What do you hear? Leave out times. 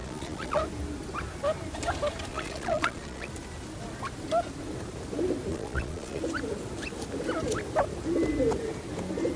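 Soft, low bird calls.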